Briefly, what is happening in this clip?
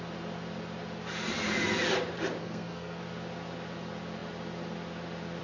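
Cordless drill driving number six wood screws through thin plywood batten strips into a wing's plywood skin.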